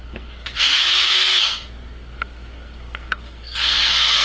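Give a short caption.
DeWalt cordless drill spinning an ear of sweet corn on its bit while the kernels are cut off the cob.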